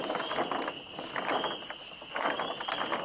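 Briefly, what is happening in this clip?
Stiff monofilm windsurf sail crackling and rustling as it is handled and dragged over gravel, with scattered sharp clicks.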